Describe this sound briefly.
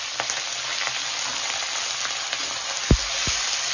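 Raw meat and fat chunks frying in hot oil in a steel wok, a steady sizzle, with a perforated steel ladle stirring them.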